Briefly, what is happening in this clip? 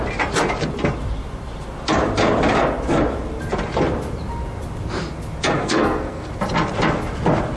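Cast iron grill grates clanking and scraping against the grill's metal frame and each other as they are turned over and set back in place, in several short bursts of clatter.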